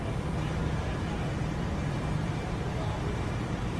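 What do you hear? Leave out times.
Fire trucks' diesel engines running steadily with a constant low hum as their pumps feed the aerial ladder's water stream.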